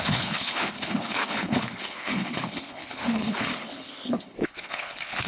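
Dry crinkling and rustling with many small sharp crackles, as something is handled.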